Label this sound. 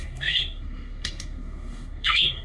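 budgerigar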